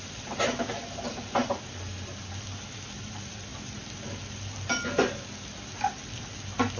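Spinach sizzling faintly in a frying wok, broken by about six sharp clinks and knocks of kitchen utensils being handled.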